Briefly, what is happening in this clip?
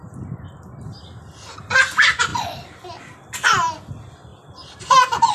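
Toddler laughing and squealing in about four short, high-pitched bursts, each falling in pitch.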